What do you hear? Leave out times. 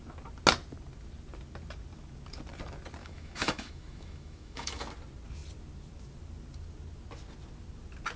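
A power adapter's cardboard box being opened by hand and the adapter taken out: scattered clicks and taps of card and plastic packaging.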